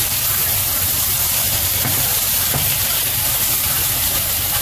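Pork loin pieces sizzling steadily as they fry in oil in a frying pan. There are two sharp clicks a little under a second apart, about one and a half seconds in, from the metal tongs turning the meat.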